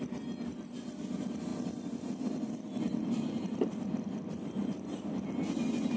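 Steady engine and road noise inside the cabin of a moving bus.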